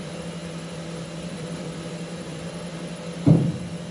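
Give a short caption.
Mini five-axis CNC machine's spindle motor running steadily as it carves a wooden test block, a constant hum.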